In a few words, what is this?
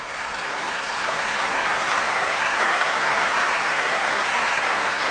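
audience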